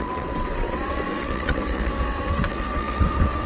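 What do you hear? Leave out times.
G-scale Piko "Clean Machine" model locomotive's battery-powered electric motor whining, heard from on top of the locomotive, with a low rumble of the wheels on the track.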